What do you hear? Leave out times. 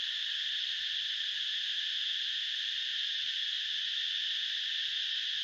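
Dense, unbroken chorus of insects.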